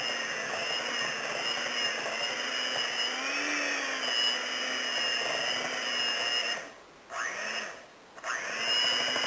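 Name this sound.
hand mixer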